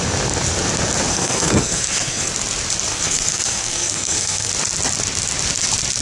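A dry-grass tinder bundle, lit from a bow drill ember, catching and burning in open flame: a steady hiss with small crackles that grow denser toward the end.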